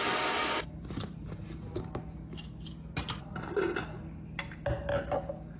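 A steady machine noise cuts off suddenly about half a second in. Then come scattered light clicks and knocks as a glass jar and its plastic lid are handled on a counter, with the sharpest click near the end.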